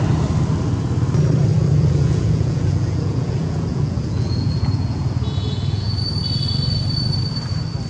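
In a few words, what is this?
traffic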